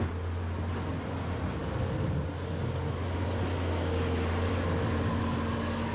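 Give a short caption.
Bobcat skid-steer loader's diesel engine running steadily as it scrapes out a manure alley.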